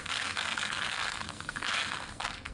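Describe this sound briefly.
Hands rubbing a coarse salt and sugar rub into a raw pork shoulder: grainy scraping and the butcher paper underneath crinkling, in uneven bouts with short pauses.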